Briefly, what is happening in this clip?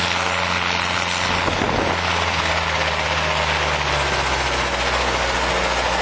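Helicopter running steadily.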